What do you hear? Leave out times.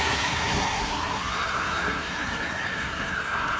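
Fire engine siren wailing.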